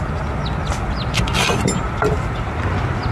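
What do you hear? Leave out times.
Chef's knife slicing fresh green chili peppers on a wooden cutting board. A few scattered knife taps come first.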